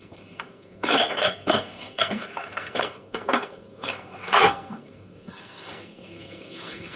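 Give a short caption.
Steel kitchen utensils and dishes clinking and clattering as they are handled: a string of separate sharp knocks.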